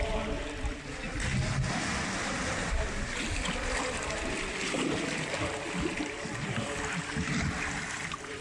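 Small waves washing up a stone slipway and water splashing around an inflatable kayak as it is pushed off through the shallows.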